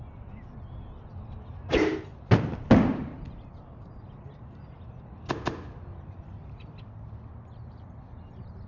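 Low steady background with faint chirps, broken about one and a half seconds in by a loud swish and then two heavy slam-like hits, the second trailing off; a sharp double click follows about five seconds in, and the sound cuts off just before the end.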